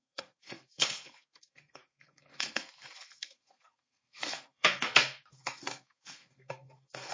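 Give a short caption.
Handling of a cardboard trading-card box and the metal tin inside it.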